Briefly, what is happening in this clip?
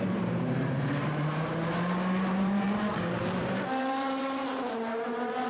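Peugeot 9X8 hypercar's twin-turbo V6 at racing speed, its engine note gliding up and down and stepping sharply several times as it shifts gear.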